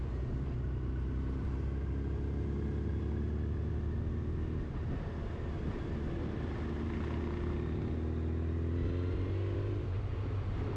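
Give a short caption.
Motorcycle engine running at a steady road speed under a constant rushing noise.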